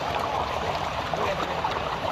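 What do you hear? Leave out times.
Water rushing steadily down a water-slide chute and churning around a rider's inflatable tube at the mouth of an enclosed tunnel.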